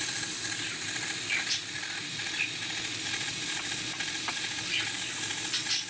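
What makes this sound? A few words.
electric motor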